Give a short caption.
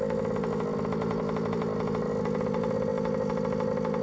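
MCD XR5 1/5-scale RC rally car's small two-stroke petrol engine idling steadily.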